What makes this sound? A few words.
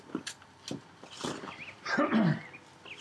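wood handling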